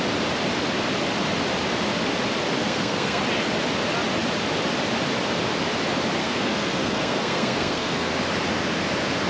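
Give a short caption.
Niagara River rapids.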